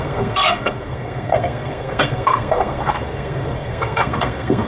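A pot of doenjang broth with radish simmering on the stove: a steady hiss with scattered short pops and clicks from bubbles and a spoon against the pot.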